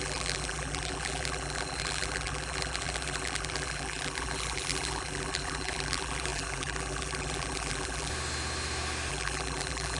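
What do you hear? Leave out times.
A heavy engine idling steadily at an even pitch.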